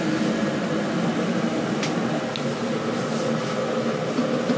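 Kettle heating up, a steady rushing rumble as it nears the boil, with a couple of light clicks about two seconds in.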